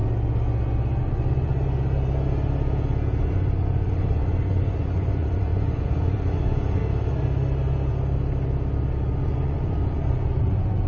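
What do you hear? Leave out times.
Kubota tractor's diesel engine running steadily, heard from inside the cab while clearing snow.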